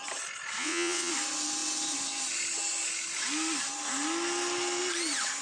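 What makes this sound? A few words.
RC model motor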